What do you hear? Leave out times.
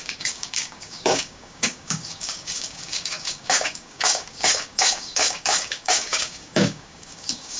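Hand-pump spray bottle spritzing rubbing alcohol onto ink-painted photo paper.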